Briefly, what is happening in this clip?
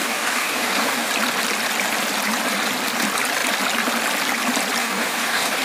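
Small waterfall: water spilling over a rock ledge and splashing onto the stones below in a steady, unbroken rush.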